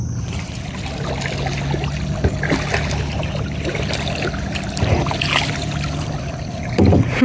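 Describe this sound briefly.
Kayaks being paddled on calm water: paddle strokes and water sloshing against the hulls.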